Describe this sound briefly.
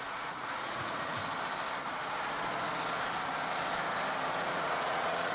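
2014 John Deere 7290R's six-cylinder diesel engine running hard under load as the tractor drags a weight-transfer pulling sled.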